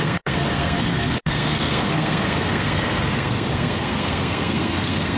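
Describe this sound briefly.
John Deere 5045 D tractor's three-cylinder diesel engine running steadily.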